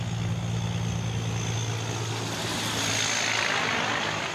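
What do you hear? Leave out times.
Diesel engine of a long-nose semi-truck running steadily as the rig drives past.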